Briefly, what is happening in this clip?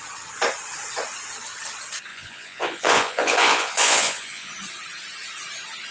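Sharp knocks and taps as an aluminum tubular frame post is handled and fitted.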